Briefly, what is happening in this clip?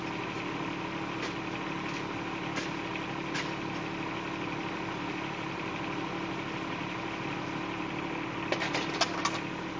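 Bobcat 418 mini excavator's diesel engine idling steadily, with scattered sharp knocks of a steel digging bar being driven into dirt and stones by hand.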